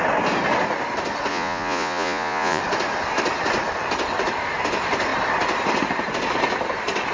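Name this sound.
train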